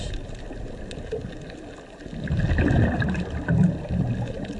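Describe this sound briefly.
A scuba diver breathing through a regulator underwater.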